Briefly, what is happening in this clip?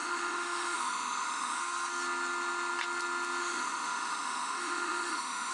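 Metal lathe running with a carbide insert cutting the cold-drawn steel body: a steady machine hum with cutting hiss.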